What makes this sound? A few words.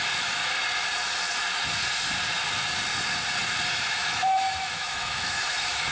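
steam locomotive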